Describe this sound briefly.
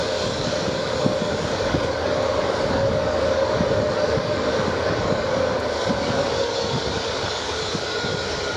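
Airbus A330-300's jet engines running at taxi idle as the airliner taxis past.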